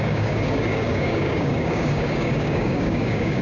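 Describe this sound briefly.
Boeing 767-400ER's twin General Electric CF6 turbofans spooling up to takeoff power.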